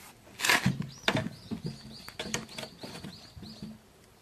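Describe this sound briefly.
Kittens scrambling and pawing around a plastic container and tarp.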